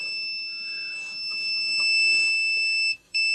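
A multimeter's continuity beeper gives a steady high-pitched beep while its test leads bridge the red and yellow leads of a well pump motor. The beep signals a closed, low-resistance path through the motor winding. It cuts out for a moment about three seconds in, as the probe contact breaks, then sounds again.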